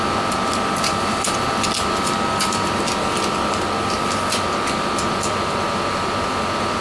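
A few small, sharp clicks and taps from a pencil box being handled and set down on a pen-display screen, over a steady hiss with a faint high whine.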